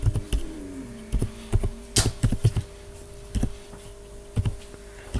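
Computer keyboard keys being typed one at a time at an unhurried, uneven pace, with a steady hum underneath.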